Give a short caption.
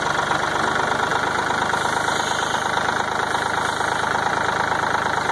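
Farm tractor engine running steadily, its pitch shifting slightly a couple of times.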